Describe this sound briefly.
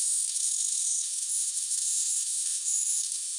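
Sandpaper and a sanding sponge rubbed by hand over a cherry saw handle. The sound is a thin, hissy scratching in short, uneven strokes.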